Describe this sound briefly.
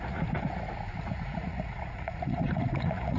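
Scuba regulator underwater.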